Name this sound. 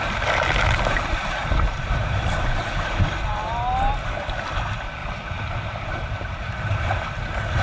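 river water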